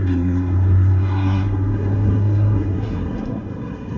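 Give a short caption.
Bus engine heard from inside the passenger saloon: idling steadily.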